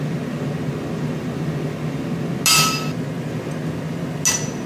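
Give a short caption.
Hand hammer striking a punch held on a glowing-hot steel billet on the anvil, driving in the eye of a hammer head. A few light taps lead into single heavy blows.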